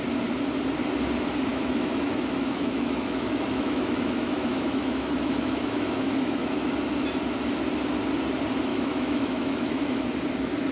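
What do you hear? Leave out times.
Steady rumble of a train rolling on the rails as a goods train of tank wagons passes close alongside. The sound holds an even, strong low drone and does not change.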